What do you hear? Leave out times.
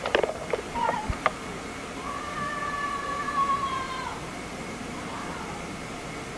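A cat meowing.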